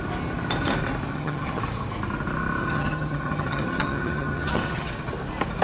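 Metal tongs and spoons clinking several times against steel pans and a small cup, over a steady low background rumble.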